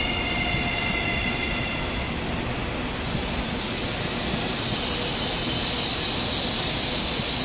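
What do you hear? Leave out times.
A CR400BF-A Fuxing high-speed train rolling past with a steady rumble.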